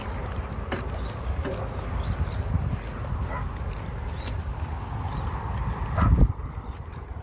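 Mountain bike rolling over dirt and gravel with two German Shorthaired pointers trotting alongside on chain leashes: steady rolling and wind rumble with scattered clicks and jingles from the leash chains and collar tags. A louder bump about six seconds in.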